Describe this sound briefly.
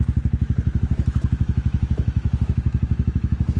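Honda CRF250L single-cylinder four-stroke engine running at a steady low idle, an even rapid pulsing, with faint splashes of flood water.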